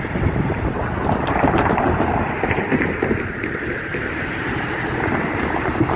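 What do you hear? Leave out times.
Wind buffeting the microphone over outdoor noise.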